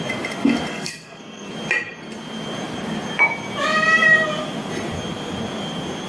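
A few sharp clicks of a swing-top glass jar's wire clasp and lid being opened, then a cat meows once, a single drawn-out meow about three and a half seconds in.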